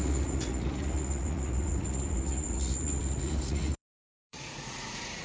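Loud low rumble of a car in motion, heard from inside the vehicle, with a faint steady high whine over it. It cuts off suddenly about four seconds in; after a short silence a quieter, steady hiss of a different shot follows.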